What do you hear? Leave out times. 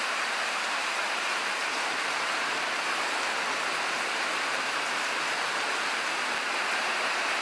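Steady rain falling, a continuous even hiss that does not change.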